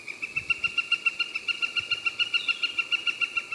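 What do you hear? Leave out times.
Northern flicker long call.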